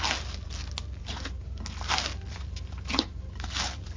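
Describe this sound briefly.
Hands squeezing and folding a large mass of mixed slime in a glass bowl, giving a dozen or so sharp, irregular pops and crackles as the slime is worked.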